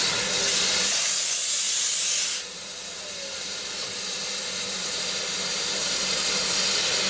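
BR Standard Class 4MT 2-6-4 tank steam locomotive venting steam with a loud hiss that cuts off sharply about two and a half seconds in. A quieter hiss then builds up again as the engine starts to move off.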